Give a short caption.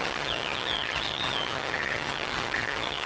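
A flock of Japanese grosbeaks calling: many short, overlapping chirps throughout, over a steady background hiss.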